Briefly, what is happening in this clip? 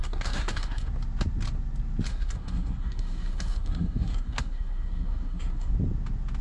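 Boat engine idling with a steady low hum, overlaid by scattered small clicks and taps from a tablet and its holder being handled.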